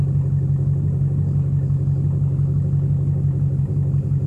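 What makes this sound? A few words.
car engine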